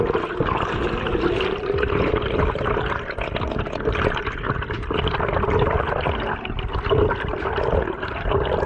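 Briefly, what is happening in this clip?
Water rushing and bubbling over an underwater camera housing as the diver swims.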